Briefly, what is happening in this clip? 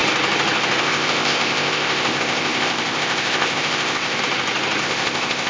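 Sawmill running.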